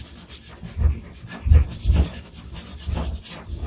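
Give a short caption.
Small brush rubbing charcoal into drawing paper in quick, short scraping strokes.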